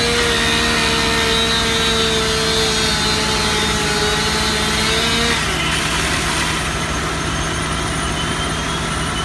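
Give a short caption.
Fire apparatus engines running steadily at idle.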